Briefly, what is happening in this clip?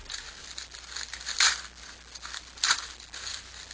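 A foil trading-card pack wrapper being torn open and crinkled by hand.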